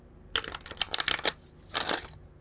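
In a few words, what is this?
playing cards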